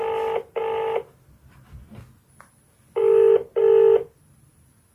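Telephone ringback tone from a smartphone on loudspeaker: two British-style double rings, each a pair of short steady buzzing tones, as an outgoing call rings before it is answered. A short click comes right at the start.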